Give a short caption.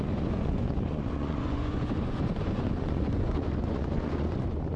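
BMW R 1200 GS boxer-twin motorcycle riding at speed, with wind rushing over the microphone.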